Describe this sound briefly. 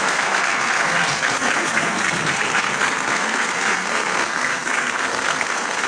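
Audience and choir applauding: dense, steady clapping that breaks out suddenly and keeps going.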